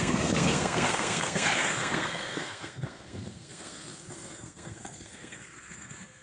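Footsteps crunching through thin snow and a sled scraping over it as it is pushed off downhill, with wind on the microphone. The noise is loudest for the first two seconds or so, then fades as the sled slides away.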